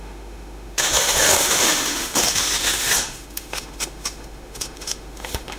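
Close-up handling of a miniature sculpture's yarn-fibre coat: a loud rustling scrape for about two seconds, then a run of small, sharp, irregular clicks.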